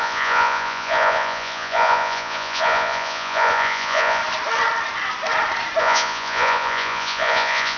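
Standard Poodle puppy barking over and over, short high barks a bit more than once a second.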